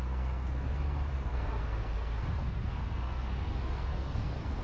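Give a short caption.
Car engine and tyre noise heard from inside the moving car.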